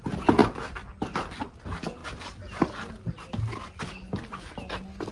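A dog whimpering and yipping in many short calls.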